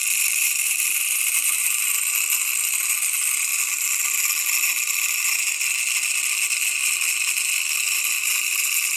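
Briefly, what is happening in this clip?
Homemade simple DC motor: the enamelled-wire coil spinning fast on its axle in bent metal strip supports, the axle ends rattling and clicking rapidly against the supports as a steady, high buzzing rattle.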